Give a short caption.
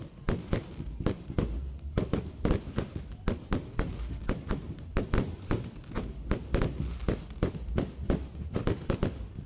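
Fireworks going off in a rapid barrage: shells launched from the ground and bursting overhead.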